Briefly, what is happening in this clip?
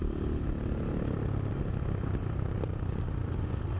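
A 125cc four-stroke single-cylinder pit bike engine running close up while riding, its pitch rising and falling with the throttle, with other pit bikes running just ahead.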